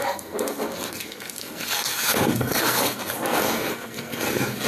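Cardboard shipping box being torn open by hand: packing tape and cardboard ripping and rustling in irregular bursts, with a louder rip about two seconds in.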